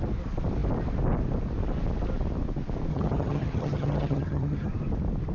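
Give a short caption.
Wind buffeting the microphone over the rush of water along the hull of a sailboat heeled over and sailing upwind.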